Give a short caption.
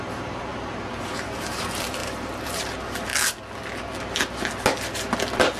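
A hard plastic insert being slid into and handled in a Cordura fabric pouch: rustling and scraping.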